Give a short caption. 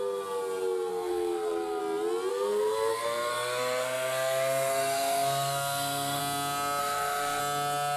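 Federal Signal Thunderbolt 1000T dual-tone rotating siren sounding the attack signal.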